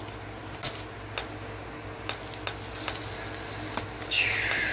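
An acetate trading card being handled and slid into a rigid plastic top loader by gloved hands: scattered light clicks and taps, and a brief sliding scrape near the end. Under it runs the steady hum of an electric fan.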